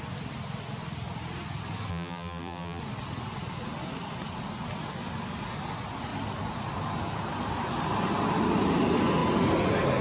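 Steady low rumble and hiss of outdoor background noise, swelling louder about seven and a half seconds in.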